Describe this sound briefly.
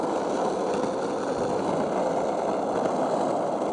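Skateboard wheels rolling on rough, cracked asphalt down a hill: a loud, continuous rolling rumble, with a few knocks as the wheels cross cracks.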